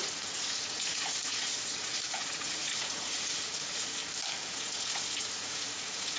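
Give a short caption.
Chicken thigh pieces sizzling and frying in a nonstick frying pan while being stirred and turned with wooden chopsticks, with occasional sharp clicks as the chopsticks knock the pan.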